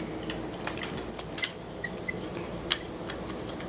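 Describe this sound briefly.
Wicker basket creaking and crackling as a kitten shifts around inside it.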